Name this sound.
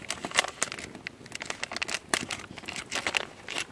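plastic bag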